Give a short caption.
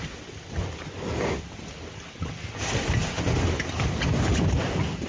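Oars paddling an inflatable life raft through still water.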